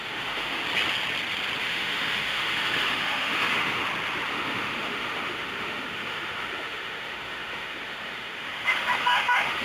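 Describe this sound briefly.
Muddy flash-flood water running fast through a street, a steady rushing noise.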